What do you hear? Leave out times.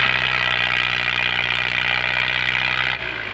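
Diesel tractor engine labouring as it pulls a heavily loaded sugarcane trailer through a field.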